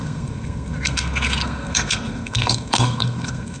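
Small metal lock parts being handled: several sharp, separate clicks and taps as a metal follower housing is set down on the bench and a brass lock core and wooden dowel follower are picked up, the loudest click near the end.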